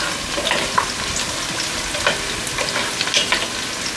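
Garlic and crushed red chilies sizzling in hot olive oil in an enameled Dutch oven, with a wooden spoon stirring and tapping against the pot now and then.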